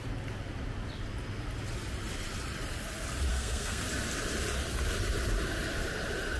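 Downtown street traffic: a vehicle passing, getting louder from about halfway through, over a steady low rumble.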